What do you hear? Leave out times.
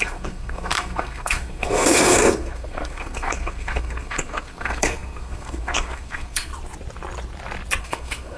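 Close-up eating sounds.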